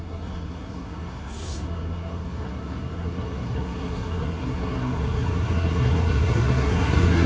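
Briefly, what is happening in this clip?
GBRf Class 66 diesel-electric locomotive, with its two-stroke V12 engine, approaching at the head of a container freight train. The engine's low drone grows steadily louder as it nears, and a brief, sharp, loud burst comes shortly before it draws level.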